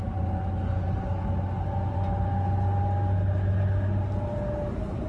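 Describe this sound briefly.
Inside a moving E353 series electric limited express train: the electric motors whine steadily over the low rumble of the car.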